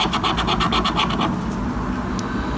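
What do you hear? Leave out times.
A coin scratching the coating off a scratch card in rapid back-and-forth strokes. The strokes come in four bursts separated by brief pauses.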